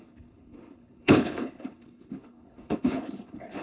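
Plastic storage drawers being pushed into a plastic drawer unit and knocking against its frame: a loud clack about a second in, then a few lighter knocks and scrapes, and another bump near the end.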